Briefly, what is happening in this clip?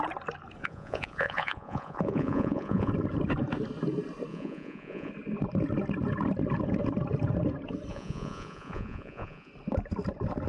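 Underwater sound of a diver breathing from a tank.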